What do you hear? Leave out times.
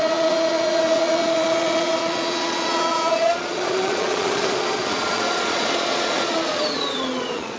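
Suhner UAL 23RF router motor in a router table, running together with a Record Power dust extractor as a workpiece is fed past the cutter.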